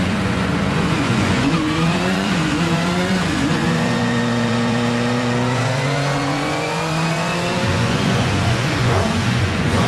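A brand-new Kawasaki motorcycle engine revving during its factory power test on the test stand. The revs rise and fall a few times, then climb slowly and steadily for about four seconds before dropping off near the end, followed by more quick revs.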